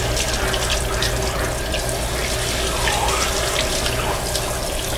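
Tap water running steadily from a sink sprayer over hands rinsing a roasted poblano chile, washing off its charred skin and seeds, with small splashes.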